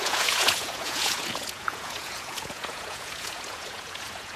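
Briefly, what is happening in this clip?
Shallow forest stream running and trickling over rocks.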